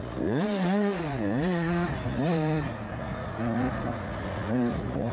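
Husqvarna TC 85's 85cc two-stroke motocross engine revving up and dropping back several times in quick succession as the bike is ridden around the track, the pitch climbing with each throttle opening.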